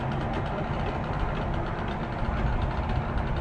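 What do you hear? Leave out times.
Small two-stroke Kinetic Honda scooter petrol engine running steadily, powering a homemade boat, with a fast even firing pulse.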